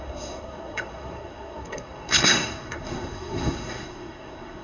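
A ceramic plate set down on a wooden table: a sharp clatter with a short ring about two and a half seconds in, then a softer knock about a second later.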